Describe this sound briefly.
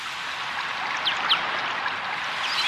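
Water from a small tabletop fountain trickling and splashing down stacked scallop shells into its basin, with scattered drips and small plinks.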